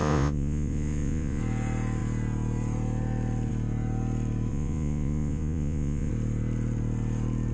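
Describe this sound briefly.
Ski-Doo Summit 800 two-stroke snowmobile engine revving up and down.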